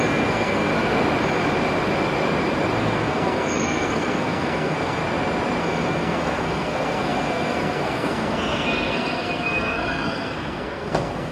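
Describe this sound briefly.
An 81-760/761 metro train runs into the station alongside the platform with a loud rumble of wheels on rail.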